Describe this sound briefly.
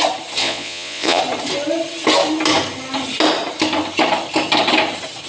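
Metal spoon stirring in a pan on the stove, clinking and scraping against the metal in quick, irregular strokes.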